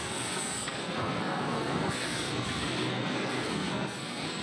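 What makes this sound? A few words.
factory machinery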